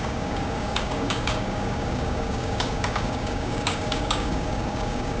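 Typing on a computer keyboard: about a dozen faint, irregularly spaced keystrokes over a low steady hum.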